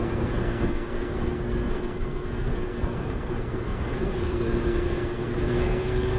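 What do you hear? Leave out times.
Sport motorcycle engine running at a steady cruise, with heavy wind and road noise on a helmet-mounted microphone.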